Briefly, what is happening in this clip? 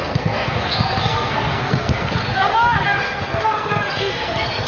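Basketball game in a gym: a ball bouncing on a hardwood floor and players moving on the court, under steady chatter and calls from spectators and players, echoing in the hall.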